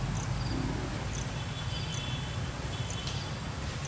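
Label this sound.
insect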